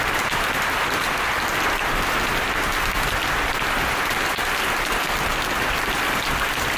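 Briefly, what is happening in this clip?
Steady rainfall: an even hiss with scattered sharper drop strikes ticking through it, a few of them louder.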